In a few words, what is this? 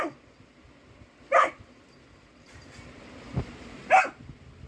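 dog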